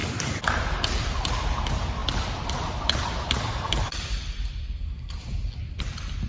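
Jump rope slapping a hardwood gym floor in a steady rhythm, about two to three sharp ticks a second. The ticks come faster at first, thin out briefly past the middle, then pick up again as the rope is swung to one side.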